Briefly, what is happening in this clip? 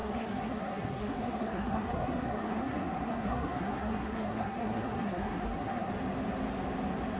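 Cabin noise of a rubber-tyred Sapporo Subway Tōhō Line train running at steady speed through the tunnel: a continuous low rumble with a steady hum above it, holding an even level throughout.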